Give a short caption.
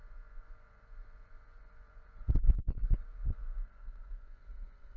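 Small engine of the ridden off-road vehicle running at a steady speed, heard through a helmet-mounted microphone with wind rumble.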